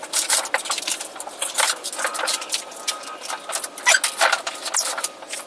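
Irregular scraping and clicking as a battery module of cylindrical lithium cells is pushed and slid into its metal case.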